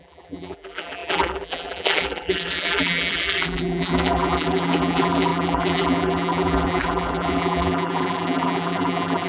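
A VHS cassette loading into a VCR: a run of clicks and clunks from the tape mechanism, then a steady hum and hiss with a thin whine and occasional ticks as the tape plays with static on the screen.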